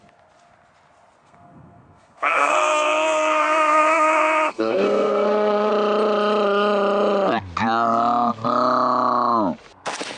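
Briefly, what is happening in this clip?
A man's long, loud wordless yell, held in three stretches.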